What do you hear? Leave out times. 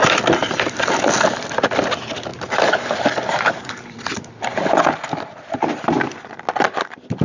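Plastic wrapping of a trading-card box and its foil packs crinkling and tearing as they are opened, with a stack of cards handled.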